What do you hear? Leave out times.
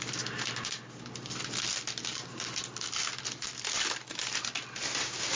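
Wrapper of a 2011 Topps Update baseball card pack crinkling and tearing as it is opened by hand, a long run of sharp crackles.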